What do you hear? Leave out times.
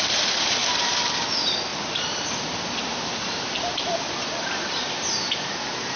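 Small birds chirping now and then in short, high calls.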